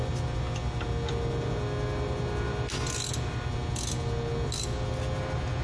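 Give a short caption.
Hand ratchet backing out a 10 mm bolt on a diesel engine's high-pressure oil pump: faint metal ticks.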